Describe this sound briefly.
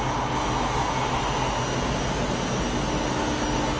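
Smog Hog industrial air cleaner on a 15,000 CFM kitchen exhaust system running: a steady drone of fan and rushing air over a low hum.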